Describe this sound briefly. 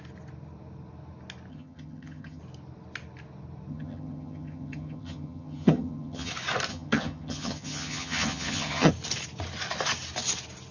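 Unboxing handling noise: a cardboard box being opened and styrofoam packing inserts and plastic-wrapped parts being lifted and moved, giving rustling and scraping with sharp knocks and clicks.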